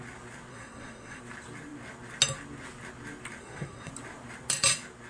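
Eating a ripe mango with a metal spoon: faint eating noises, one sharp click about two and a half seconds in and a quick cluster of two or three clicks near the end.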